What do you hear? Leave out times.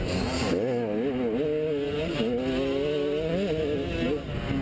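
Enduro dirt bike engine heard from the rider's helmet, revving up and dropping back again and again with the throttle and gear changes, with a couple of brief lifts off the throttle. Wind rumbles on the microphone underneath.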